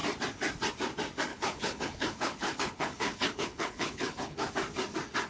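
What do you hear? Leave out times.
South African Railways Class 15F 4-8-2 steam locomotive working hard on a climb.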